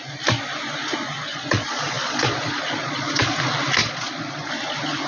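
Steady low hum of a large wild honeybee colony under a hiss, with five sharp clicks spaced unevenly through the middle of it.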